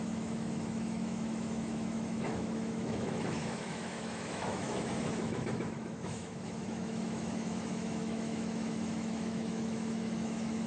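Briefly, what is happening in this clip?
A steady mechanical hum.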